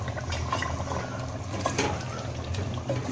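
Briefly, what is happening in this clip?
A wooden spoon stirring yogurt into a thick masala and chicken in a metal cooking pot: wet squelching and scraping, with a few knocks of the spoon against the pot.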